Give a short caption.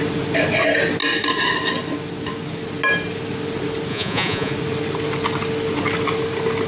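Knife and fork scraping and clinking on a clay plate while cutting an omelette.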